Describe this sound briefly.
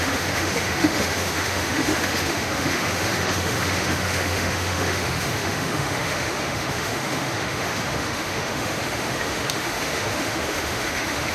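Steady rushing noise of heavy rain and fast-flowing muddy floodwater.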